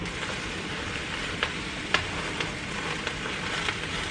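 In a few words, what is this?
frying pan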